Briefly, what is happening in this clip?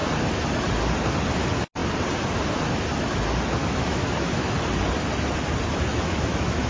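Steady rushing noise of a torrential rainstorm and floodwater.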